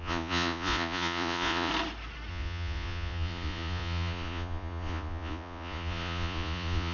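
Cordless impact wrench hammering on a bolt for about a second and a half, then running on more quietly.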